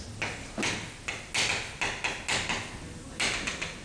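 Chalk writing on a chalkboard: a run of about ten sharp, uneven taps and short scratches as the letters are put down.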